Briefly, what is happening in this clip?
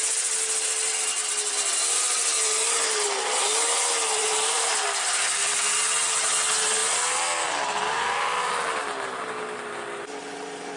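Snowmobile engine running as the machine is ridden through snow.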